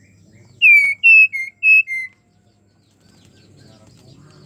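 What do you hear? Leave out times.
Female white-rumped shama giving loud whistled calls.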